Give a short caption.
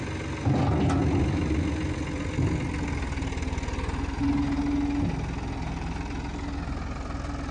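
Tractor's diesel engine running steadily while the front loader works, with a few knocks and clanks.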